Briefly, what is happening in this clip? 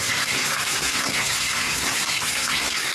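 Flour-coated chicken thighs deep-frying in hot oil, a steady sizzle with many small crackles and pops.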